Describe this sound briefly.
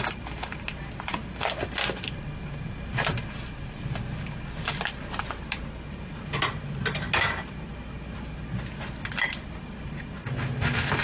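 Chef's knife slicing an onion on a wooden cutting board.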